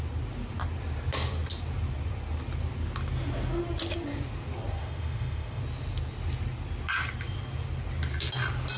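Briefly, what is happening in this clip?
An egg cracked against a stainless-steel bowl, giving a few sharp clicks and clinks on the steel scattered through.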